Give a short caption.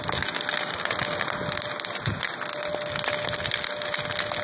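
Large brush-pile bonfire of branches, dry leaves and boards burning hard, crackling with dense, irregular sharp pops.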